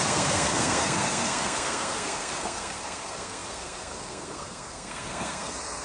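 Ocean surf breaking: a steady rushing wash that eases off through the middle and builds again near the end.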